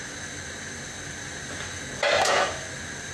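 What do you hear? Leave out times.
Non-stick frying pan knocking and clanking against the black pan grates of a gas hob as it is set onto the burner.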